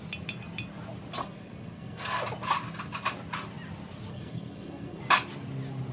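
Paintbrush working paint onto a metal pipe fitting: scrubbing strokes with a few light metallic clinks and taps, the sharpest near the end, over a steady low hum.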